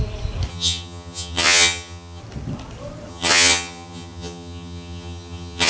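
Pneumatic stapler firing staples into plywood: three sharp shots about two seconds apart, each with a short tail.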